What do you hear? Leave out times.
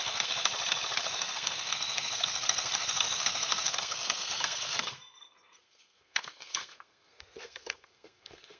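Electric drill spinning a stripped-down Honda CBF125 engine over by its crankshaft with the gearbox connected: the drill's motor whine with a fast, steady knocking from inside the engine.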